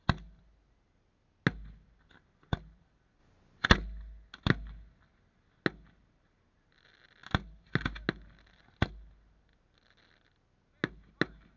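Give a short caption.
Aerial fireworks shells bursting overhead: a string of sharp booms at uneven intervals, some in quick pairs, each trailing off in a short rumble.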